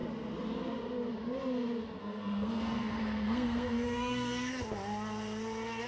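A rally car going flat out past the spectator on a night special stage, its engine revving hard with short rises and dips in pitch. About four and a half seconds in, as the car goes by, the engine note drops sharply and then holds lower as it pulls away.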